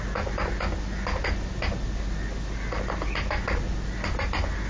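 Computer keyboard being typed on: short runs of key clicks, a few keystrokes at a time with brief pauses between, as an address is typed into a web form.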